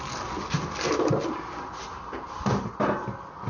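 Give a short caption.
Scattered knocks and clicks of kitchen things being handled.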